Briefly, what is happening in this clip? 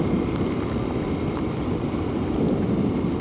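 Husqvarna Norden 901 adventure motorcycle's parallel-twin engine running steadily while riding up a gravel track, mixed with tyre and wind noise.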